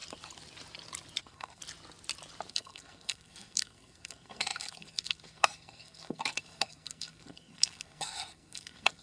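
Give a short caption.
People chewing and smacking their lips while eating chicken and curried rice: irregular short clicks scattered throughout.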